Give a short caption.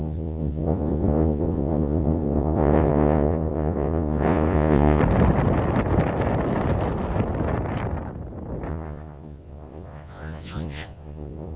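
Wind buffeting the phone's microphone: a loud, gusting rumble that swells and fades over and over.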